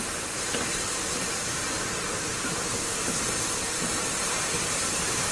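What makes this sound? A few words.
steam train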